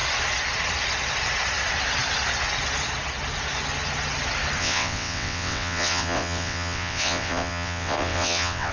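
Stir-fry of tofu and bamboo shoots sizzling in a metal wok, with a steady low hum underneath. From about four and a half seconds in, a metal ladle scrapes and knocks against the wok several times.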